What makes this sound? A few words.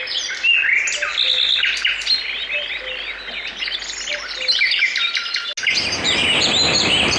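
birds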